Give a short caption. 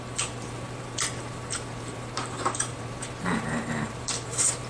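Close-miked eating sounds of Dungeness crab meat: intermittent wet mouth clicks, lip smacks and small squishes as the meat is picked, dipped in sauce and chewed, over a steady low background hum.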